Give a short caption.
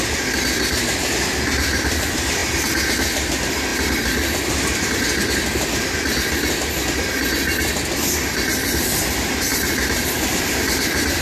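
Tank cars of a CSX freight train rolling past: a steady rumble with a rhythmic clickety-clack of wheels over the rail joints.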